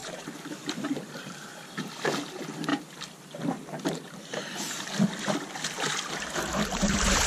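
Water splashing and lapping against a boat hull, with a swimmer splashing in the water alongside. Near the end it grows into a louder rush with a low rumble.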